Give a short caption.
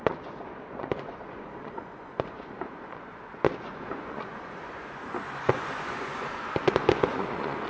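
Fireworks display.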